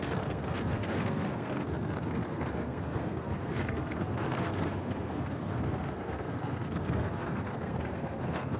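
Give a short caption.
Steady wind rush on the microphone of a Honda Activa 6G scooter riding at about 50 km/h, with the scooter's running and road noise underneath.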